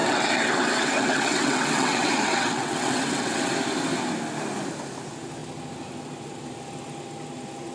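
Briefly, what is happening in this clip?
Off-road 4x4's engine revving hard as the truck pulls through and out of a mud pit.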